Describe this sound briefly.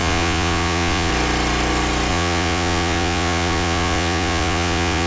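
Engine-driven pressure washer running steadily, with the hiss of its water jet spraying onto a pool-enclosure screen.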